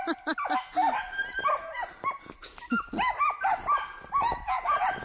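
Several hunting dogs barking at a squirrel up in the trees, quick overlapping barks several times a second with a few higher yelps among them.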